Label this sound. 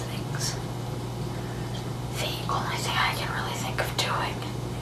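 whispering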